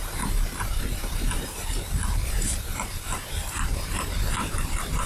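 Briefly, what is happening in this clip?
Stylus tapping and scratching on a tablet screen while handwriting: a string of light, irregular clicks.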